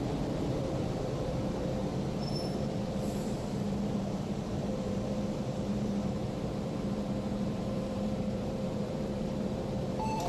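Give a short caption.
MTR Disneyland Resort Line M-Train at the platform: a steady electric hum from the train.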